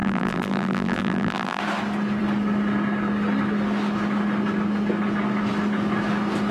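Nougat cutting machine running with a steady hum, with a few light knocks as the roller cutter works over the nougat slab.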